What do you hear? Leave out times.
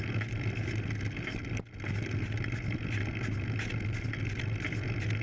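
Road bike ridden slowly up a rough dirt climb, heard through a camera mounted on the bike: a steady low rumble of tyres and frame vibration with rapid rattling clicks throughout.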